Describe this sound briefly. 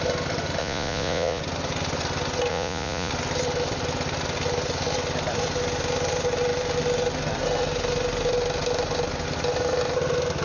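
Small engine running a coconut grater machine: a steady engine drone with a wavering mid-pitched whine that swells and fades.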